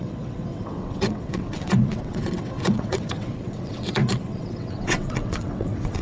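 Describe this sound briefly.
Steel chisel cutting waste from dovetail sockets in a wooden board: irregular sharp clicks and snaps as the blade bites into the wood and chips break away.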